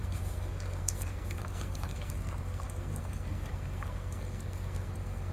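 Dog lapping milk from a bowl: quick, irregular wet tongue clicks, several a second, over a steady low hum.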